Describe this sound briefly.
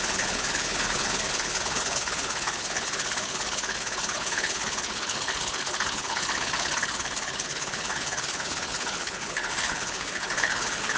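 IFA S4000 truck's four-cylinder diesel engine running steadily just after a cold start, smoking, as the truck moves slowly forward.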